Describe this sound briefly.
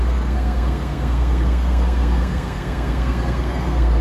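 Class 390 Pendolino electric train pulling into a platform and slowing to a stop.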